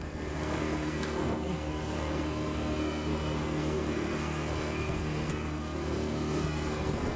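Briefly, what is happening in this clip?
A small motorboat's engine running steadily under way, a constant drone, with wind buffeting the microphone.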